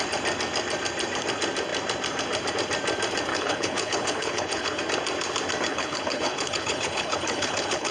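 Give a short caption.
Chain-towing tug hauling itself along the chain laid on the canal bed: a steady, rapid mechanical clatter from the chain running over its winch drums and the drive machinery.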